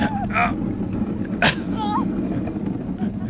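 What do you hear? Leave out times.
Sled huskies whining and yipping, eager to run.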